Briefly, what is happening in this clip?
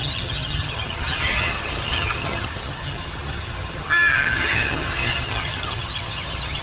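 Wild birds calling: a run of quick high chirps.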